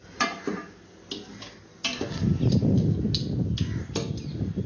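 A wooden spatula knocking and stirring in the pot of an electric pressure cooker on sauté, where oil and spices are heating. There are a few separate sharp taps first, and from about halfway a louder, continuous stirring and scraping.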